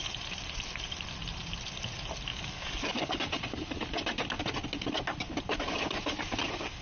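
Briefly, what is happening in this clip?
Small onions and green chillies frying in hot oil in an aluminium pot, sizzling steadily.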